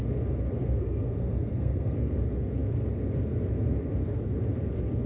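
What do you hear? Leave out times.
Jet airliner on its takeoff roll, heard inside the cabin: the engines at takeoff power and the runway give a steady, loud low rumble.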